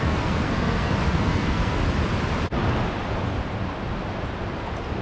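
Steady rushing of fast creek water over riffles, an even noise with no distinct events. About halfway through it cuts abruptly to a quieter, duller rush.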